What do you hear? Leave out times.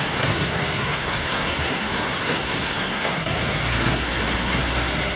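Steady rain with a dense patter of individual drops ticking.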